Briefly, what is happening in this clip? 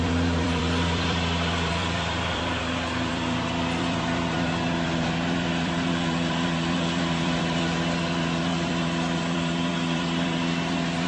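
Electric-motor-driven flour mill (atta chakki) running steadily while it grinds wheat: a constant deep hum under an even grinding rush, with no change in pace.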